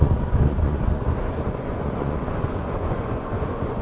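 Wind rumble buffeting a helmet-mounted microphone over the steady drone of a Yamaha Tracer 900's three-cylinder engine cruising at road speed.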